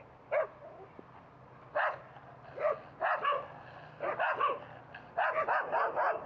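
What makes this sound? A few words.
dog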